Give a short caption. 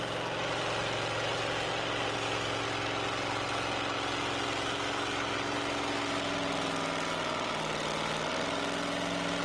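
International Harvester 1468's naturally aspirated V8 diesel running hard under load, pulling a weight-transfer sled.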